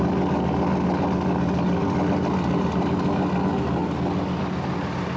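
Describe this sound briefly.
Car engine idling steadily, loud and close.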